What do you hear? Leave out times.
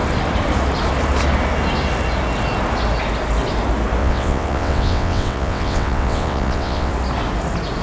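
Outdoor ambience: a steady low rumble under a light haze of noise, with faint irregular ticking throughout.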